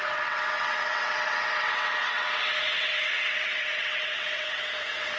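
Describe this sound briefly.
HO scale model train running past: a steady electric whine and rolling hiss from the passing locomotive and cars, with one constant tone held throughout.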